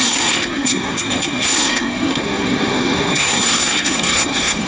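Narrow-bladed power saw running and cutting small pieces of walnut: a steady motor hum with irregular bursts of cutting noise as the blade bites into the wood.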